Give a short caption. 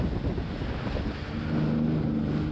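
Sea-Doo GTX jet ski running at speed over choppy sea: a steady engine drone with water rushing against the hull and wind buffeting the microphone.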